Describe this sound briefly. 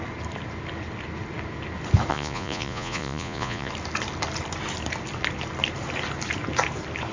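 A cat and a corgi eating raw salmon pieces: faint, scattered wet chewing and lip-smacking clicks.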